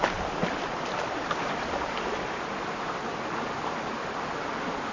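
A steady, even rushing noise, with a few light knocks in the first second.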